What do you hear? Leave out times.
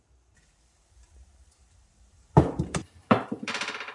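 Hand-operated sheet metal bending brake being worked to bend copper busbar: a few knocks.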